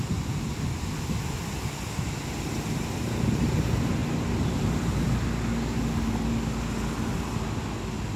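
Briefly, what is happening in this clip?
Sea waves washing and breaking over a rocky shoreline, with wind buffeting the microphone.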